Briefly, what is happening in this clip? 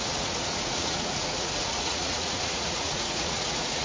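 Heavy storm rain.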